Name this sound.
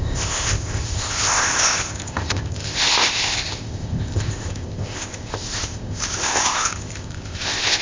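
leaves rustling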